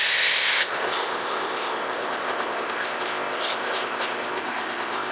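Bilevel passenger cars of a train rolling slowly past at close range. A loud high-pitched hiss lasts about the first second, a shorter one follows, and then there is steady wheel rumble with light clicks.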